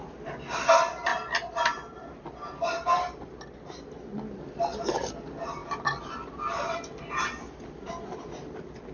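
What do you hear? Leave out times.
Metal spoon and chopsticks clinking and scraping against metal bowls and dishes while eating, in an irregular scatter of clinks.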